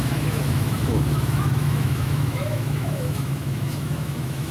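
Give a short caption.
Steady low engine rumble of nearby road traffic.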